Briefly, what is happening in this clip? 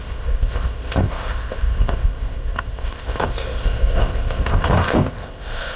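Jeep Wrangler's removable Freedom Top roof panel being lowered by hand onto the roof frame, knocking against it: a few separate thunks.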